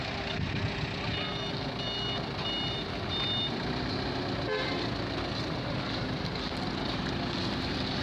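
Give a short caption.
Street noise of traffic and a crowd's voices.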